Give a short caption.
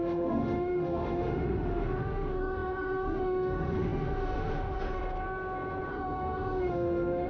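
Skid steer working hard with a Harley power rake: engine and hydraulics run with a steady whine whose pitch sags now and then as the rake takes load, over a low rumble. Scattered knocks come through as well.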